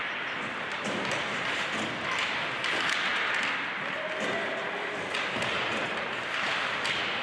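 Ice hockey play: skates scraping the ice, sticks and puck clacking, and thuds against the boards, with players shouting over the steady arena noise.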